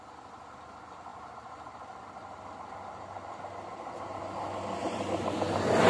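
A diesel passenger railcar approaching and running over a level crossing. It grows steadily louder, then gets sharply loud near the end as the first wheels cross the road.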